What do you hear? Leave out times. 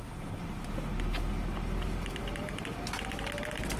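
Car engine and road rumble heard from inside a taxi's cabin.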